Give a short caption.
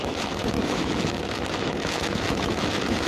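Many fireworks going off at once in the surrounding neighbourhood: a dense, continuous crackle of bangs and pops with no pauses.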